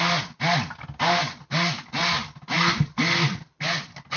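Immersion stick blender run in short pulses about twice a second. Its motor pitch rises and falls with each burst as it churns cold-process soap batter toward emulsification.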